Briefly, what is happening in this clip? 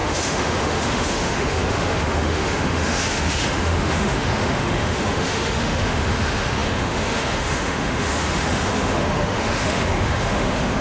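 Double-stack intermodal container train of well cars rolling past close by: a steady rumble of steel wheels on rail, with scattered clicks as the wheels cross rail joints.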